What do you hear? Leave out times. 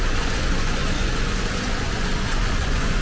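Close street traffic on a wet road.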